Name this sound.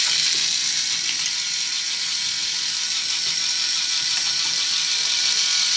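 chain lift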